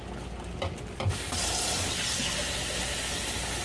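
Kitchen tap turned on about a second in and running steadily, water being drawn for the pan, after a couple of light knocks.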